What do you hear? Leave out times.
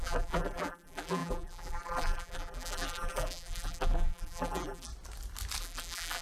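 Plastic wrap and gold foil trading-card packs crinkling and tearing as a sealed box of Panini Black Gold football cards is opened and a pack is ripped open. A few knocks of the cardboard box.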